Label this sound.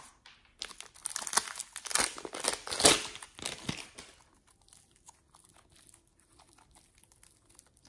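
plastic bag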